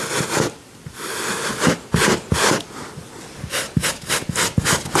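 Hand-held pet hair remover brushed back and forth over a fabric dog bed: a series of short brushing strokes, one early, then a group of about four, then a quicker run of about six near the end.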